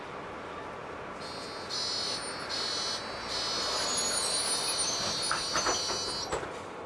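Steady running noise inside a city bus, with a high-pitched squeal that starts and stops twice about one and a half seconds in, then holds for about three seconds and cuts off with a few knocks.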